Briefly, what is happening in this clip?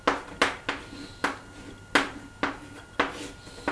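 Chalk writing on a blackboard.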